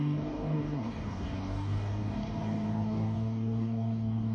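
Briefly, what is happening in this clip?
Cummins diesel engine of a Dodge flatbed farm truck, heard from inside the cab, pulling hard at full throttle through a rolling burnout.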